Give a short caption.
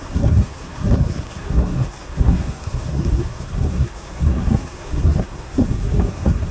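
Wind noise on the microphone of a bicycle-mounted camera while riding at speed on a wet road.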